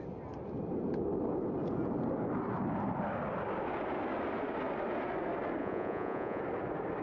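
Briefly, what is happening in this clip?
Jet noise from a flyover of Lockheed F-117 Nighthawks, their General Electric F404 turbofan engines.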